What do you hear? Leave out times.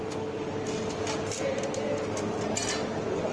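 Electric arc welding on a flat plate: the arc makes a steady crackling hiss with irregular sharp pops, over a steady low hum.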